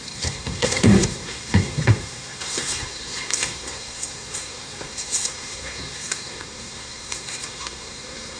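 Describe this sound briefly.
Light clicks and knocks from glass terrarium lids and frames being handled.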